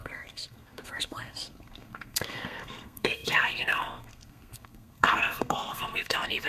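Close-miked whispered talking between two people, with small mouth clicks in between.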